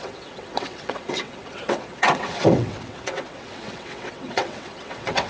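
Bags and camping gear being handled and set down in the bed of an old pickup truck: scattered soft knocks and rustles, with two louder thumps a little over two seconds in, about half a second apart.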